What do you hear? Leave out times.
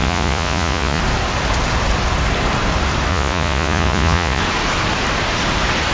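Steady hiss of rain.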